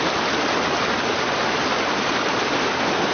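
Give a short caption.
Small mountain forest creek flowing over rocks in low cascades: a steady, even rush of water.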